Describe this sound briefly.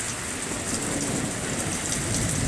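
Steady heavy rain hissing and pattering, with rolling thunder rumbling underneath.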